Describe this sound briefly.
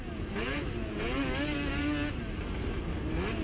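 Two-stroke race snowmobile engine, close to the rider, revving up and down again and again as the throttle is worked around the track, its pitch rising and falling.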